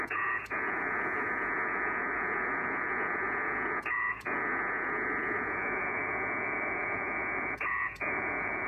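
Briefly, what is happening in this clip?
Pactor 3 HF data signal at 2800 bps from an SCS P4 Dragon modem, heard over a radio: a steady, dense hiss of data tones filling the voice band.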